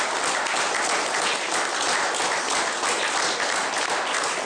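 A small group of people applauding, with dense, steady hand-clapping.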